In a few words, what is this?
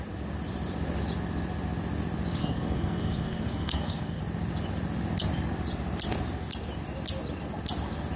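flowerpecker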